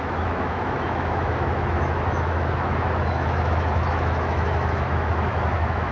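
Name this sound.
engine rumble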